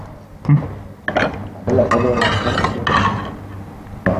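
Spoons clinking and scraping against bowls and a serving dish in scattered short knocks, with a brief lull near the end.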